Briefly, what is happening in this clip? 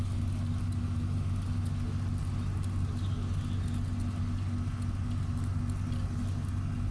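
Engine and road noise of a moving bus heard from inside the passenger cabin: a steady, unchanging low drone with a lower hum under it, and faint light ticks and rattles scattered over it.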